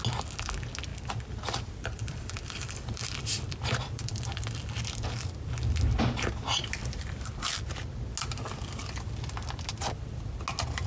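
Soft butter slime made with Daiso clay being stretched and squished by hand, giving a scatter of irregular small crackles and pops: its sizzly texture.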